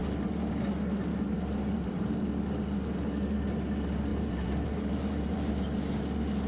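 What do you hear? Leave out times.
A tractor engine running steadily under load, pulling a New Holland 273 small square baler that is picking up and baling a hay windrow.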